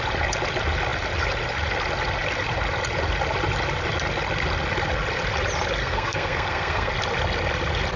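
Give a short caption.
Steady rush and trickle of a shallow stream.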